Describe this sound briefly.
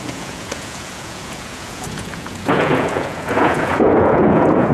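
Thunderstorm: a steady hiss of rain.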